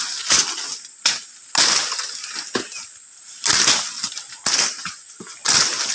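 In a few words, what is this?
chopping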